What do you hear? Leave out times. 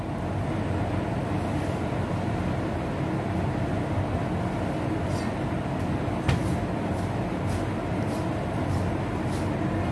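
A chef's knife slicing raw chicken breast on a plastic cutting board, with irregular light taps of the blade against the board, over a steady machine hum throughout.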